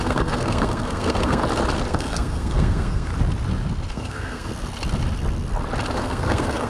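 Mountain bike rolling along a trail: tyre noise and small rattles of the bike over wind buffeting the action camera's microphone.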